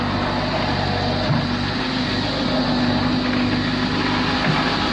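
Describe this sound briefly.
Small crawler excavator's diesel engine running steadily under digging load.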